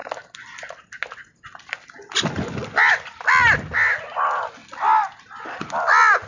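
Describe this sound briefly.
A flock of house crows cawing while feeding.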